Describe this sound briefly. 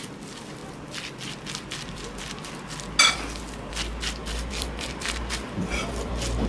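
Metal fork stirring grated raw potato and flour in a bowl, with soft rustling from the shreds and irregular sharp clinks as the fork strikes the bowl's side.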